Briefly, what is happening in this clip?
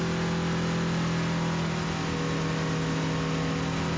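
Detroit Diesel 4-53T, a turbocharged four-cylinder two-stroke diesel, running on an engine dynamometer on vegetable oil. It comes in suddenly and runs steadily.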